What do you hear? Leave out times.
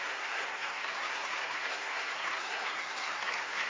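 Audience applauding.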